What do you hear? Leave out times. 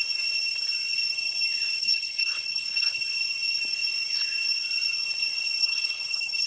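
Insects droning in the forest: one steady high-pitched tone that never breaks. Faint rustles and scrapes from corn husks being peeled and a knife trimming the cob come through now and then beneath it.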